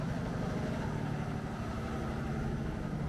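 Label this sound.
boat engine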